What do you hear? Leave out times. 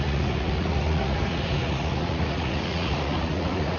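Steady jet aircraft noise across an airport apron, an even rushing din with a low rumble that swells and eases slightly.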